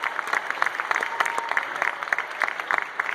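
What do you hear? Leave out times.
Audience applauding.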